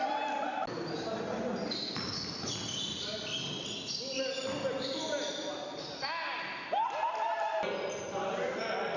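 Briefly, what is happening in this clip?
Basketball game in a gym: a ball bouncing on the hardwood floor amid players' indistinct calls and shouts, echoing in the large hall.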